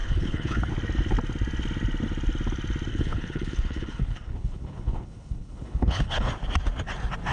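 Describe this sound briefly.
Dirt bike engine under way, revving and easing off as the throttle is worked, with wind rush on the microphone.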